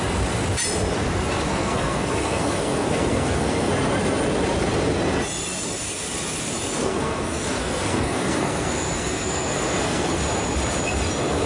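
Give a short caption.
Autorack freight cars rolling past: a steady rumble of steel wheels on rail with a high-pitched squeal and hiss from the wheels. A few clicks come as the wheelsets cross rail joints.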